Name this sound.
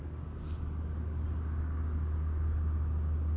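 rumble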